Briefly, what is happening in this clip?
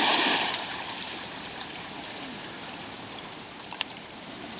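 A dog plunging into shallow lake water.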